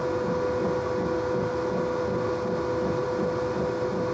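Steady mechanical hum of a fan or motor running, with a held mid-pitched tone and a fast low pulsing under it.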